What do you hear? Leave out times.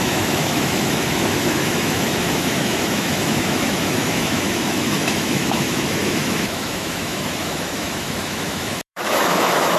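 Shallow stream running over rocks, a steady rush of water.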